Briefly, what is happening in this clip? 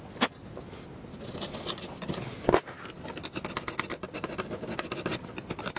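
Scrubbing and scraping on the gasket face of an old Clinton small engine's cylinder block.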